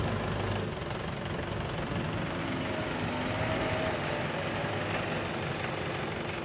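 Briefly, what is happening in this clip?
JCB 3DX backhoe loader's diesel engine running steadily under load while the machine digs and pushes earth, its note shifting now and then as the load changes.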